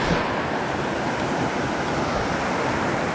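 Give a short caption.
Shallow river running over rocks and cobbles: a steady rush of flowing water.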